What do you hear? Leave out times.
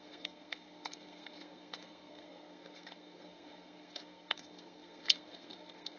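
Small plastic paint cups clicking and tapping against each other and a plastic tray as they are picked up and set down in a row: a handful of scattered light clicks.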